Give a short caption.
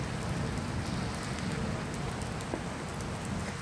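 Steady rain falling.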